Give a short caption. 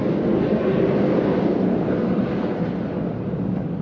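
A vehicle passing by.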